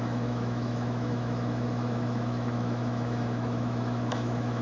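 Steady low hum with a faint hiss from running aquarium equipment, and one short sharp click about four seconds in.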